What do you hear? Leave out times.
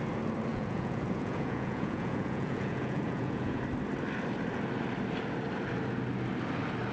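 Massed vintage piston-engined propeller airliners droning overhead in formation.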